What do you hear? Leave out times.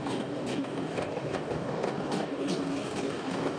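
Passenger coaches rolling past close by, their wheels clicking quickly over rail joints, with a steady diesel drone underneath.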